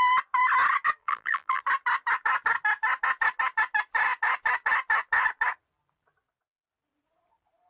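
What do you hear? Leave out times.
Female red junglefowl calling.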